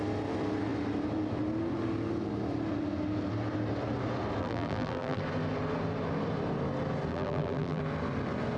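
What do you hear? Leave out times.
A pack of street stock dirt-track race cars running at racing speed, their engines rising and falling in pitch as the cars go through the turns.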